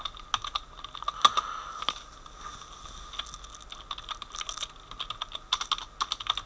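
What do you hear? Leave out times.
Typing on a computer keyboard: a run of irregular, faint key clicks.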